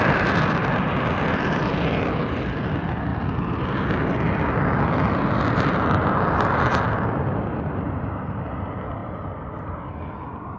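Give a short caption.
Military jet fighter making a low pass, its engine roar swelling and easing several times.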